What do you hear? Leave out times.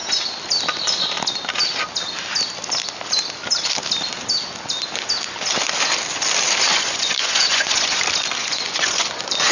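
Small campfire of split wood and kindling crackling, with frequent sharp pops.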